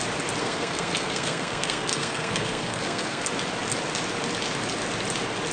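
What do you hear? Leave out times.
Light rain falling: a soft steady hiss with many separate drops striking close by.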